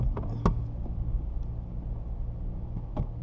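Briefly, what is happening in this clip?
Windshield wire-cutout tool at work, the cutting line being wound through the urethane bead: scattered sharp clicks and knocks, about six in all, over a steady low hum.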